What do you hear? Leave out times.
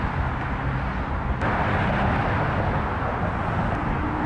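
Steady city street traffic noise.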